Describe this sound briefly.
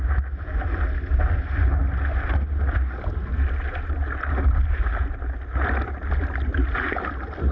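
Seawater rushing and splashing against a surfboard as it is paddled and ridden through a wave, picked up by a camera on the board's nose right at the waterline, with a steady deep rumble under choppy splashes.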